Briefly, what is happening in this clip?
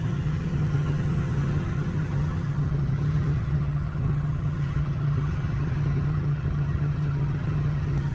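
Lorry's diesel engine running at low road speed, heard from inside the cab as a steady low rumble, its note shifting now and then as the engine speed changes.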